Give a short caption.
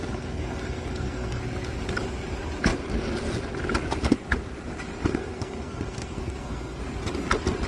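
Robot vacuum running, heard from a camera riding on it: a steady motor and brush hum.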